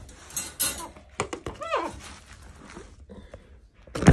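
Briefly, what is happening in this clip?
Handling noise at a wire pet cage.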